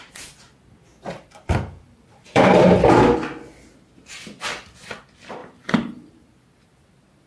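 Handling noises as a cardboard cornstarch box is picked up and moved off the work surface: a string of short knocks and rustles, the loudest a longer rustling clatter about two and a half seconds in.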